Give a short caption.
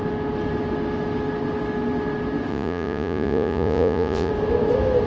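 Cyclone-force wind blowing hard, rumbling on the microphone.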